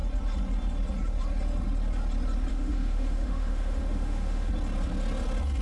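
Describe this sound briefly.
Car engine running with a steady, heavy low rumble.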